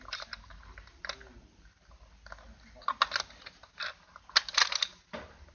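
Plastic toy car being handled and turned in the hand, its plastic parts clicking and clattering in short irregular clusters, loudest twice near the middle and later on.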